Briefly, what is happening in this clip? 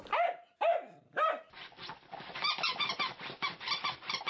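A small rubber squeaky dog toy squeaking several times as a dog noses it on a tile floor, each squeak short and falling in pitch. Light clicks come before the squeaks.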